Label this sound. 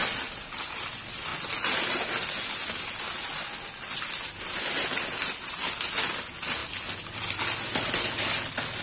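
dry grass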